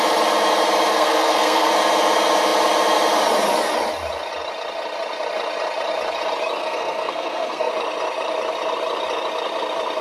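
Simulated truck diesel engine sound from an RC sound module, played through its small speaker and running hard with throttle applied. About three and a half seconds in, it drops back and runs quieter and steadier.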